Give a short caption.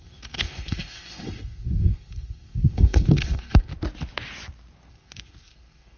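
Handling noise: rustling and knocks with a run of sharp clicks.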